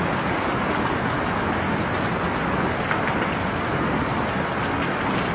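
Steady, loud rushing of a fast, muddy floodwater torrent.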